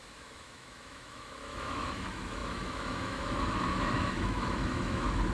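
KTM 250 Adventure's 248 cc single-cylinder engine pulling the motorcycle up from a crawl, with the engine and riding noise getting much louder about two seconds in as the bike gathers speed.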